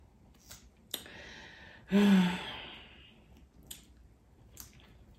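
A woman takes a breath in and lets out a short voiced sigh that fades away, with a few soft clicks around it.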